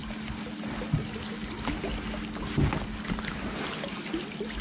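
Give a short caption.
Small boat on calm water with a faint trickle of water and a steady low hum, broken by two knocks.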